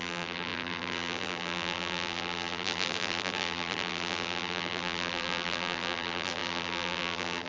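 Terex TX760 backhoe loader's diesel engine running steadily while its backhoe arm works, with a continuous low hum.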